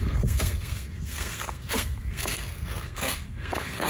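Footsteps of a person walking through dry grass and weeds, a crunching step about every half second.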